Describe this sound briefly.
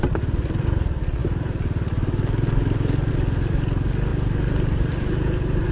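Honda Pop 110i motorcycle's small single-cylinder engine running steadily under way, with road noise.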